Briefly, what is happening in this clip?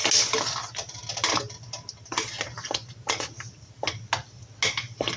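Metal spoon scraping and clicking against the sides and bottom of a metal pot while stirring thick, cooking grits.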